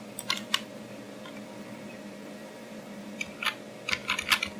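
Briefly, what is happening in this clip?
Computer keyboard keys clicking.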